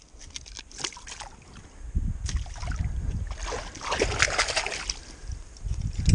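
Water splashing and sloshing as a stick is pushed into shallow water by hand and a person wades, with low rumbling from about one and a half seconds in.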